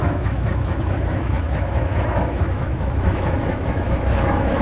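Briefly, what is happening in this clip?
A helicopter's rotor drone overhead, mixed with the exhaust of class 52 steam locomotive 52 8134 working hard as it pulls its train away.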